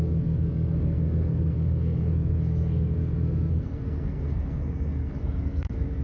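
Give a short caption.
Diesel commuter train's engine running with a steady low drone, heard from inside the carriage.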